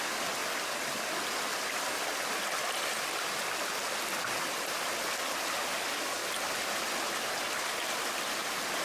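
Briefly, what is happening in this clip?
Shallow river running over rocks, a steady rush of flowing water.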